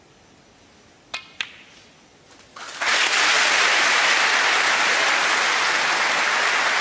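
Two sharp clicks of snooker balls about a second in, the cue tip striking the cue ball and the cue ball hitting the object ball. About a second later the arena crowd breaks into loud, steady applause, greeting a century break.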